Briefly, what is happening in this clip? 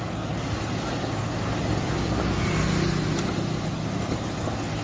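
Truck-mounted microsurfacing paver's diesel engine running steadily at close range, a constant low hum, with road traffic passing on the open lanes.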